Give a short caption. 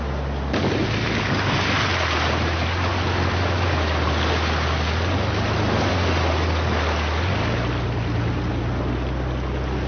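Jeep Cherokee XJ engine running at crawling speed while its tires splash and churn through a shallow, rocky river crossing; the engine note steps up and down several times, and the water splashing swells and eases. Wind buffets the microphone.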